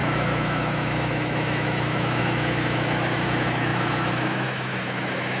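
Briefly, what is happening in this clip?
Portable bandsaw sawmill running, its engine and band blade sawing through a cedar cant.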